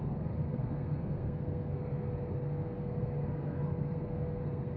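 Steady cabin noise of an Airbus A321-211 descending on approach: airflow and its two CFM56-5B turbofan engines, heard from a seat over the wing, with a steady hum held at one pitch.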